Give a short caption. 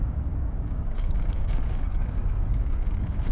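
Wind rumbling over the microphone of a camera on a moving rider.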